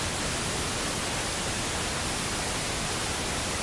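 Loud, steady radio static hiss cutting off a transmission mid-sentence.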